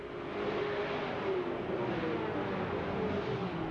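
A pack of dirt-track Sportsman stock cars racing under power through a corner, several engines running hard at once. The sound grows louder over the first second, then holds.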